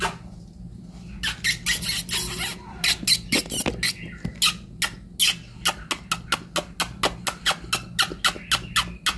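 Caged budgerigars making a run of sharp clicks and ticks, with a dense scratchy patch about one and a half seconds in, then an even run of about four clicks a second that stops near the end.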